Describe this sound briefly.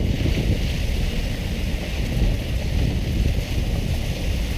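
Water jets sprayed from the side of a pole-and-line tuna boat hissing onto the sea like rain, over a steady low rumble of wind and the boat's engine.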